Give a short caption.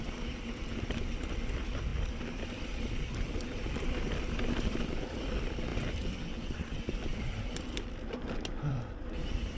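A Specialized Camber 650b mountain bike on Fast Trak tyres ridden fast down a dirt singletrack, with wind rushing over the camera microphone: a steady rushing noise with scattered rattles and clicks from the bike and trail.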